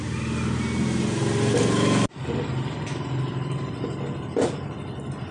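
A steady rumble grows louder for about two and a half seconds and then cuts off abruptly. After it comes a low hum with a couple of sharp clicks from pliers gripping a steel bike cable.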